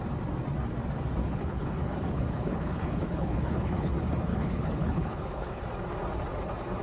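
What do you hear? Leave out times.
Automatic gantry car wash machine working over a car, heard from inside the cabin: a loud, steady rush of water spray and machine noise.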